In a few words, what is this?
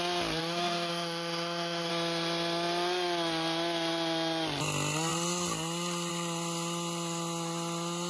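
chainsaw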